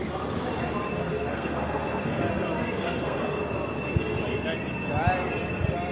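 Passenger train coaches rolling slowly along a platform, with a steady high-pitched wheel squeal from about half a second in. A few sharp knocks from the wheels and couplings come near the end.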